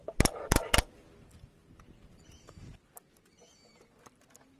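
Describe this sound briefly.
Pneumatic nail gun firing into wood.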